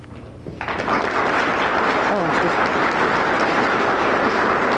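Audience applauding, starting about a second in and holding steady before tailing off at the end.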